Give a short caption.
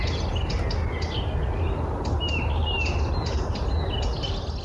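Wild songbirds singing, many short chirping notes, over a steady low rumble, with a few faint clicks.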